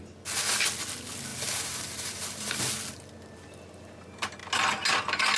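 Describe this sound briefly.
Thin plastic produce bag rustling and crinkling in long stretches as green onions are handled and pulled out, with a few sharp knocks of a plate being set down on the counter.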